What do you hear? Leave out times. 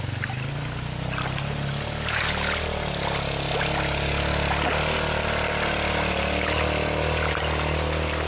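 Hands splashing and sloshing in shallow muddy rice-paddy water, in a run of short splashes.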